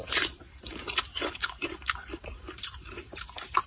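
Biting into a piece of ripe, green-rinded melon and chewing the crisp flesh: a sharp crunch right at the start, then a run of small crunches as it is chewed, with another sharp crunch near the end.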